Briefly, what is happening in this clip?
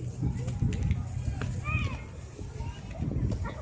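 Distant voices of children and adults calling out in short, scattered shouts over a low steady rumble.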